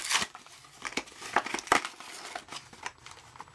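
A cardboard-backed plastic blister pack of Pokémon trading cards being torn open by hand: crinkling and ripping of card and plastic in a quick run of irregular crackles, loudest in the first half second, then scattered rustles.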